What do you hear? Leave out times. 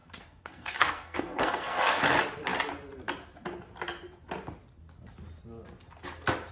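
Screws on an opened car door being tightened with a hand tool.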